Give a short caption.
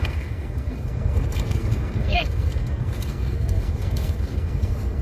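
Steady low road and engine rumble of a moving car, heard from inside the cabin, with soft voices now and then.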